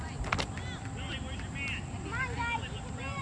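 Distant, wordless shouts and calls of youth soccer players on the field, several short calls in the second half. A single sharp knock comes about half a second in.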